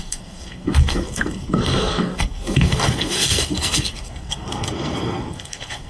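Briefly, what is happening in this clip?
Flush cutters snipping through the nickel connecting strips of a lithium-ion battery pack to free the faulty cells: irregular sharp snaps, a few much louder than the rest, amid rustling and handling of the plastic cell holder.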